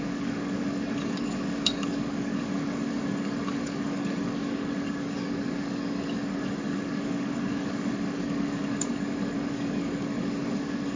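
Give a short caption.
Countertop air fryer running, its fan giving a steady low hum.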